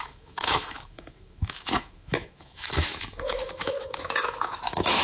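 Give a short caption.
Small plastic clay and slime containers handled by hand.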